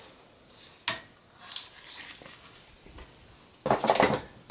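Handling noise from a desktop motherboard and its sheet-steel computer chassis being moved by gloved hands: a few soft scattered knocks and clicks, then a short burst of clatter near the end.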